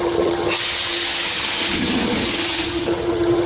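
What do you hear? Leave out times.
Graco 9.5 HVLP turbine running with a steady whine.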